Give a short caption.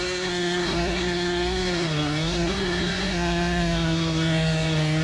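Husqvarna 576 XP two-stroke chainsaw with a 24-inch bar.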